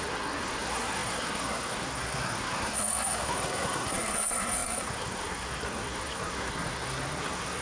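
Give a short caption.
Tram running, heard on board: a steady rumble from wheels and running gear.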